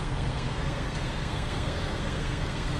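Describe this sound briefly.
Steady low rumble of truck engines and road traffic, with a constant hiss over it.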